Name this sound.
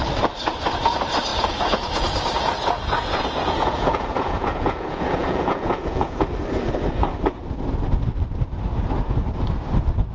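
steam train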